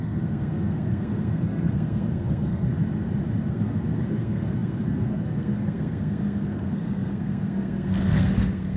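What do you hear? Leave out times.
Cabin noise of a Boeing 737-800 airliner on final approach: jet engines running and air rushing past, heard steadily.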